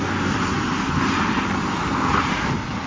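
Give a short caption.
Ford F150 pickup's 3.5L V6 gas engine running.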